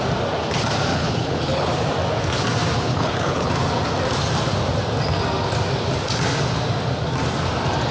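Sports-hall din of many voices talking at once, with several irregular thuds of balls striking the floor.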